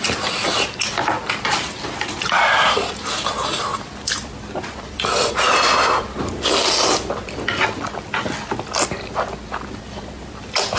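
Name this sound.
eating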